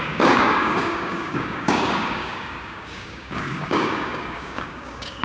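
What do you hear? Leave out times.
Tennis practice serves: sharp strikes of racket on ball and ball bounces, a dozen or more at uneven intervals, each ringing out in the long echo of a large indoor tennis hall.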